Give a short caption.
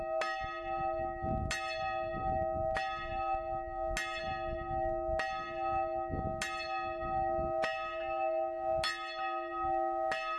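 Hand-swung church bell, a 1921 Schilling & Lattermann hard-cast iron bell tuned to e'', ringing.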